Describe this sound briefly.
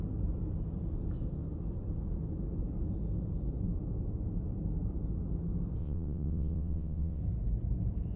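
Road noise heard inside a moving car.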